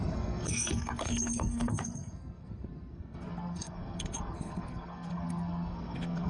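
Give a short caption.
Car tyre crushing white ceramic soup spoons on asphalt.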